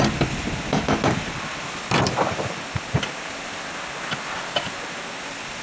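Several sharp metal knocks and clinks in the first second and a half, then a short scraping rattle, as a driveshaft with its CV joint is handled and laid in a bench vise; a few faint ticks follow, then only steady background hiss.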